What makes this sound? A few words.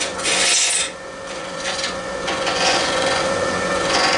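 wood lathe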